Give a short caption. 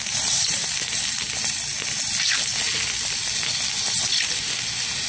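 A red-hot metal ball sizzling and crackling against melting plastic toy aircraft: a steady high hiss starting suddenly.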